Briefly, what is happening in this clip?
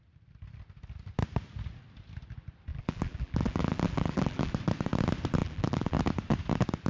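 Fireworks display.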